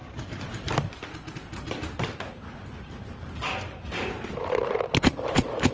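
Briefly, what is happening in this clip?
Paintball markers firing.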